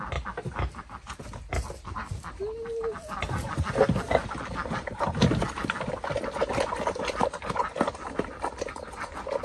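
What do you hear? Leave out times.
Pigs eating wet feed from a trough: continuous slurping and chomping, with feed tipped in from a bucket.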